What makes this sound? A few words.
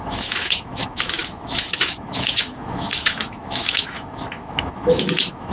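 crackling noise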